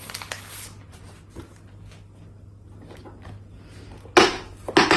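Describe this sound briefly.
Handling noises of kitchen objects: light rustles and clicks.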